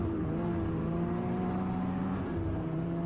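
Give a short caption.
Ski-Doo snowmobile's two-stroke engine running steadily at speed.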